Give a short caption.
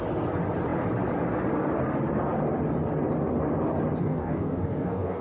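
Jet engines of a formation of BAE Hawk aerobatic jets flying a display overhead.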